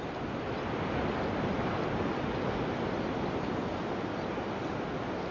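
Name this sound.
ocean surf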